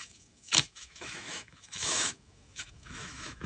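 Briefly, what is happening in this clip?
Hands handling and pressing vinyl mesh fabric and a nylon zipper on a cutting mat: faint rustling and light clicks.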